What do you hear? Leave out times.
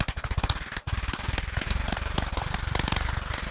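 Rapid mallet blows on a sheet of aluminium held over a hollowed tree stump, as the panel is hammered into a curve.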